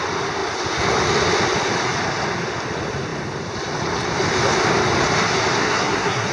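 Small ocean waves breaking and washing up onto a sandy shore, a steady rushing wash that swells louder twice, with wind buffeting the microphone.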